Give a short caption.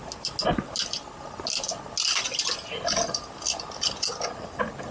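Irregular wet squelches and light metallic clicks as pliers work a lure's hooks free from a freshly caught queenfish's mouth.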